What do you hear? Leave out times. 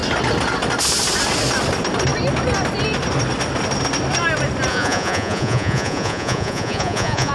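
Wooden roller coaster train climbing its chain lift hill.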